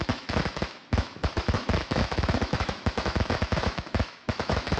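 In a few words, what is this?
firecracker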